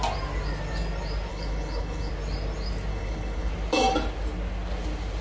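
A single sharp metallic clank with a short ring about four seconds in, from the steel mixing bowl being knocked while coarse dough is kneaded by hand. Behind it run a steady low hum and a faint high chirping, repeated about four times a second, that stops near the middle.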